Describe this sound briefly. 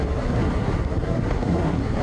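Bass boat outboard motor running steadily at speed, its engine drone blended with dense wind noise buffeting the microphone.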